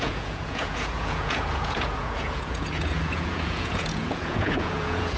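Light knocks and rustles of bags being handled at a car's boot, then the car's front door is unlatched and swung open, with a sharp clunk about four and a half seconds in and a smaller knock just after.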